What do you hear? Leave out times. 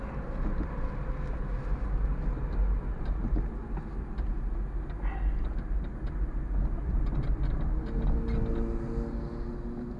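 Steady engine drone and road noise heard inside a moving car.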